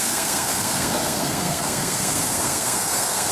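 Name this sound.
ocean waves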